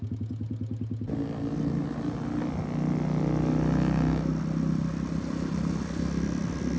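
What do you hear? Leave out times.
Motorcycle engine running steadily while riding.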